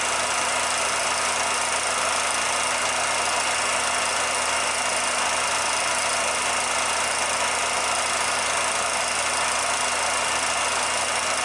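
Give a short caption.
Steady, unchanging mechanical hum with hiss, the same throughout, with no separate events.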